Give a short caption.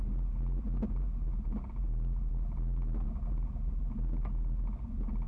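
2001 Jeep Wrangler TJ's 4.0-litre inline-six driving along a trail.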